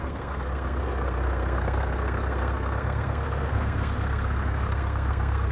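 Heavy truck engine running steadily: a deep low rumble with an even rushing noise over it.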